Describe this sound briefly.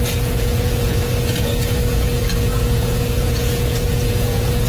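Irregular small clicks and scrapes of chopsticks on a ceramic plate as a man eats noodles, over a steady low electrical hum.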